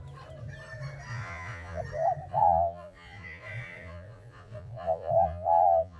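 Spotted dove cooing: two short phrases of coo notes, about one and a half seconds in and again about four and a half seconds in.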